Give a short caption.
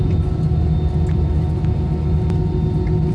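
Airliner's jet engines and cabin air heard from inside the cabin while the plane taxis on the ground: a steady low rumble with several steady whining tones over it.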